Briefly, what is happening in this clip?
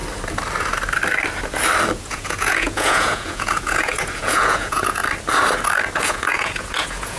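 Scissors cutting decals out of a paper water-transfer decal sheet: a long, irregular run of short snips, with the sheet rustling between cuts.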